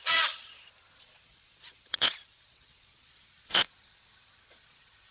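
Klipspringer antelope giving short, sharp whistle-like calls, three in all: the first, at the start, is the longest, and the later two are quick and clipped, the middle one doubled.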